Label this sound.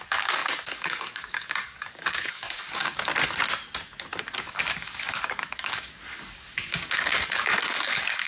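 baking paper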